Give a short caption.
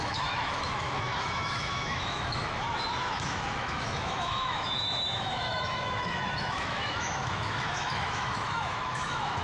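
Volleyball hall sound: balls being struck and bouncing on the court floor in repeated sharp hits, sneakers squeaking, and a steady mix of players' and spectators' voices, all echoing in a large hall.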